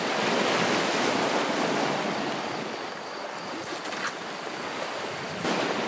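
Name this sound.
ocean waves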